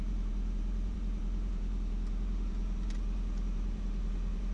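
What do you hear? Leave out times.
Nissan 240SX's KA24DE 2.4-litre inline-four starting up and running at a steady idle, run after a coolant flush so the coolant level can be checked.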